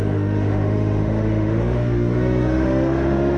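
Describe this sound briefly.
Small dirt bike engine running under way, its pitch rising and falling again and again as the throttle is opened and closed.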